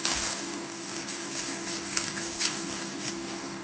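Light crinkling and small clicks of plastic wrapping and a small battery light being handled in the fingers, a few sharper crackles about a quarter second in, over a steady low hum.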